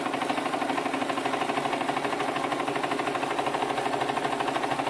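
Electric household sewing machine running steadily at speed, the needle stitching a seam through layered fabric with a fast, even rhythm.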